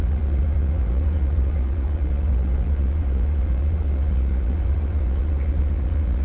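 Crickets chirping in a continuous, rapidly pulsing high trill, over a low steady hum.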